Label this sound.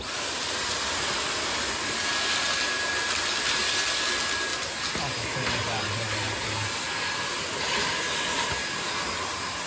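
vacuum cleaner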